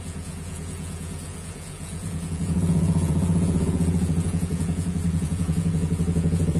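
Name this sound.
engine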